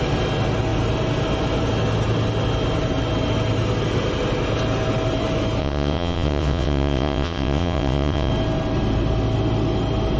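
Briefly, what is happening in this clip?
Helicopter cabin noise in flight: a loud, steady low drone from the rotor and engine, with a thin high whine running over it.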